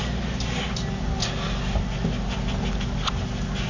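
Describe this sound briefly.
Tamanduas scuffling in play, their claws and bodies making scattered sharp clicks and scratches.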